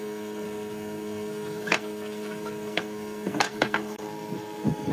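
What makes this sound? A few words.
marking gauge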